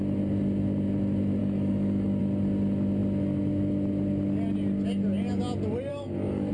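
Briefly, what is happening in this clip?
Suzuki DF300 outboard motor running steadily at cruising speed, a level engine hum over hull and water noise, heard from inside the boat's enclosed cabin.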